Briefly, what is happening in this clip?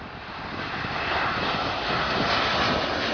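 Jet airliner engines on landing, two aircraft one after the other. First an Air Canada narrowbody jet runs steadily as it touches down.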